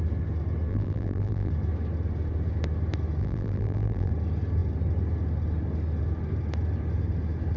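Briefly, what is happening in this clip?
Steady low rumble of a passenger train running at speed, heard from inside the carriage.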